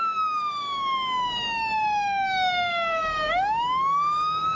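Fire engine siren wailing: its pitch falls slowly for about three and a half seconds, then rises quickly back up near the end.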